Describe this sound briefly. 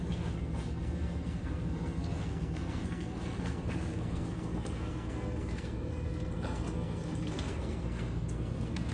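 A steady low hum with many faint, irregular ticks over it.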